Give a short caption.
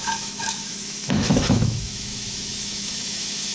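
Raw shrimp, peppers, shallots and tasso sizzling steadily in a hot skillet.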